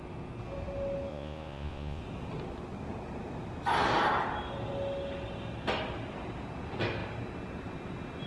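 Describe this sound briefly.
JR West 227 series electric train standing at the platform.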